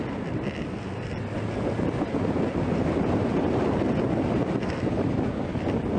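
Wind buffeting the microphone of a camera mounted on the outside of a moving vehicle: a loud, steady rush of air with vehicle and road noise mixed in.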